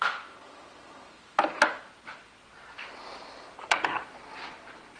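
Metal sockets and hand tools clinking and knocking as they are rummaged through: a handful of separate sharp clinks, two close together about one and a half seconds in and another about four seconds in.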